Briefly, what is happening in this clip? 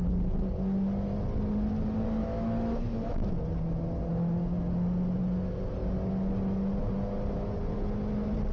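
Toyota Avanza 1.3-litre four-cylinder engine and exhaust pulling hard through the gears, heard from inside the cabin. The revs climb with two upshifts, hold high near 6,000 rpm.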